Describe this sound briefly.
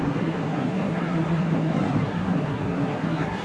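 Steady engine hum and road noise of a car driving slowly, heard from inside the vehicle.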